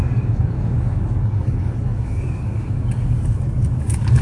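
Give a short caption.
Car driving on town streets, its road and engine rumble heard from inside the cabin.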